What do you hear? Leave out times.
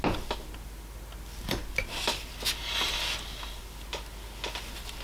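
Flexcut roughing knife paring a block of basswood: irregular short cuts and snaps as chips come away, with a couple of longer scraping slices.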